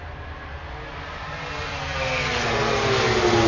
british motorcycle grand prix 2022 ... moto grand prix free practice two ... inside maggotts ... dpa 4060s clipped to bag to zoom h5 ...
England, UK, 5 August 2022